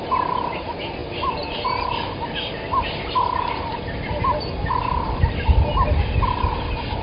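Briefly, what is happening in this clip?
Birds calling outdoors.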